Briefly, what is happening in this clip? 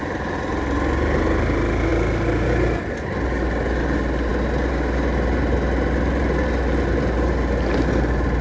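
Motorcycle engine running under load as the bike climbs a steep slope in low gear, with road and wind noise.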